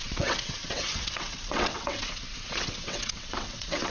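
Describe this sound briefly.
A wooden spatula stirs drumstick pieces and green mango in spiced oil in an earthenware pot. It scrapes and knocks irregularly against the clay while the masala sizzles.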